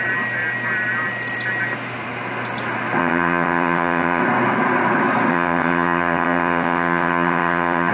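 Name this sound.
radio receiver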